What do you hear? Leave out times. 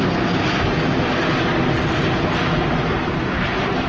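Airbus A400M's four TP400 turboprop engines driving eight-bladed propellers, heard loud and close during a steep climbing turn.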